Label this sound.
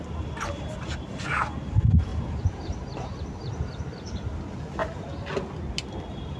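chirping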